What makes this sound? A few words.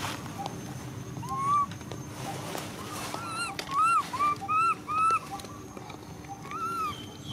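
monkey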